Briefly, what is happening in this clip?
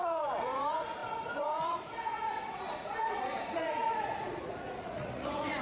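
Wrestling shoes squeaking repeatedly on the mat as two wrestlers scramble and go to the mat, over a background of crowd voices in a gym.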